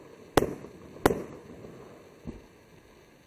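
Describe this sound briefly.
Automatic firework cake firing aerial shots.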